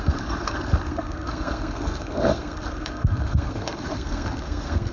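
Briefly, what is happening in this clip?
Scattered soft low thumps, about eight at uneven intervals.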